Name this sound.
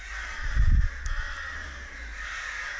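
bird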